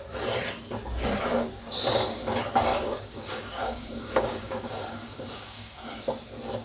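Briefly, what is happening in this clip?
A wooden spatula scrapes and stirs thickening milk around a kadhai in irregular strokes, with an occasional sharper knock against the pan. The milk is being stirred without a break as it cooks down to khoya, to keep it from catching on the bottom.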